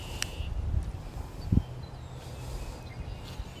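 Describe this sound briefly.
Low rustling handling noise from hands and sleeves moving close to the microphone while a bass is unhooked by hand.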